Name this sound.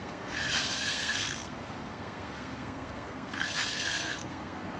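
fishing reel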